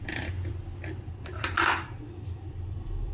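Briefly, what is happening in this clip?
A metal spoon scraping and clinking on ceramic dishes while scooping cream cheese spread and dropping it onto a beetroot slice on the plate.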